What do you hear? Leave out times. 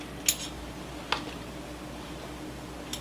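Unboxing handling noise: about six short, sharp clicks and light metallic clinks as items are lifted out of a cardboard box by a hand in a bladed glove.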